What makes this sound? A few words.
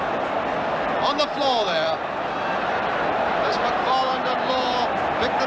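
crowd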